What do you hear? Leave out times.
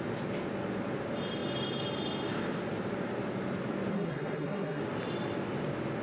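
Steady low background rumble, even in level throughout.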